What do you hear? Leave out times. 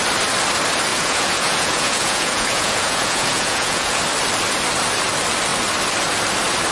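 Steady, even rain-like hiss with no tune or rhythm.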